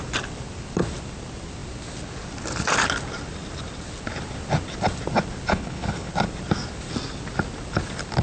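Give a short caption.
Ka-Bar straight-edge knife shaving feather curls off a wooden stick.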